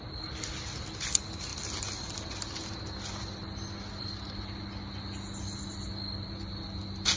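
Crickets trilling in a steady high chorus over a low steady rumble, with two sharp clicks, one about a second in and one near the end.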